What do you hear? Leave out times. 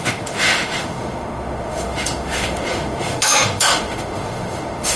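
Steel blacksmithing tools (tongs, a handled punch, a hammer) clinking and clanking against each other and the anvil as they are set down and picked up. A few light knocks.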